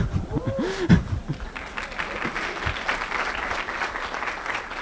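Audience applauding, with a few voices calling out at the start before the clapping fills in.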